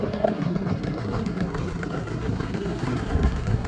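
Small outboard motor of a motorized kayak running steadily at low speed, a constant hum over low rumbling water and wind noise.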